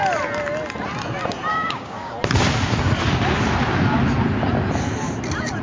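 An aerial firework goes off with one sharp bang about two and a half seconds in, followed by a long noisy rumble that fades over about three seconds.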